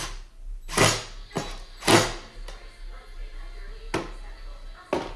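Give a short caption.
Cordless drill driving pocket-hole screws into pine boards: several short bursts.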